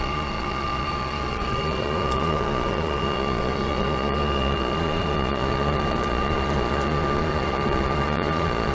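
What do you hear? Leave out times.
Helicopter turbine engine and rotors running: a steady high whine over a deep rumble, heard from inside the cabin.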